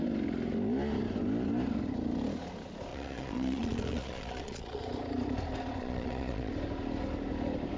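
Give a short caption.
Dirt bike engine revving up and easing off over and over as it is ridden along a rough trail.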